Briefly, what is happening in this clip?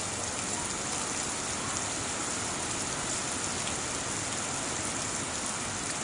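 Heavy rain falling on broad banana leaves and dense foliage.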